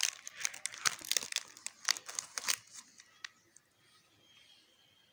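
Crinkling and crackling of a photo album's plastic sleeves as a page is turned and handled, a busy run of sharp crackles for about three seconds that then stops.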